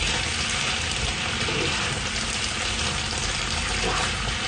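Pieces of chicken breast frying in a pot, a steady sizzle.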